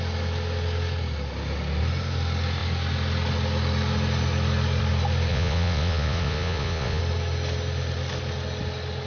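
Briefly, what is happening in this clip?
Engine of a miniature ride-on railway locomotive running steadily.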